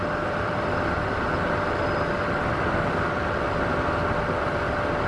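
Steady in-flight cockpit noise of a Cessna Citation M2 twin-engine light jet: airflow and engine noise, with a thin steady tone running through it.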